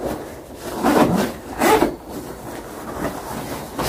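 Nylon camping gear rustling and rubbing as a sleeping mat and bedding are handled, with two short scrapes about a second and two seconds in.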